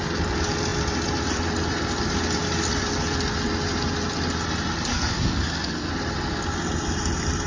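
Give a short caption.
Tongyang TX85 tractor's diesel engine running steadily as it pulls a PTO-driven rotary rake, with a steady whine over the engine note, slowly fading as the tractor moves off across the field.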